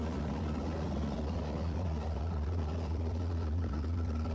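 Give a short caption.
Piper Pacer PA-22's 180 hp four-cylinder engine and propeller in cruise, heard inside the cabin as a loud, steady drone.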